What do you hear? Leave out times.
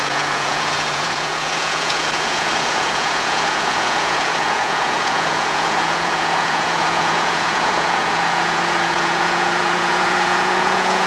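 2007 Porsche Cayman S's 3.4-litre flat-six heard from inside the cabin at track speed, pulling hard with its pitch climbing slowly for most of the stretch.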